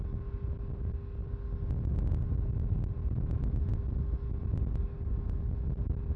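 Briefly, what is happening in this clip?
Steady hum of flight-line ground support equipment running.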